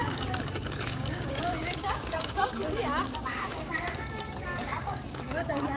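Indistinct voices talking in the background over a low, steady rumble of street traffic.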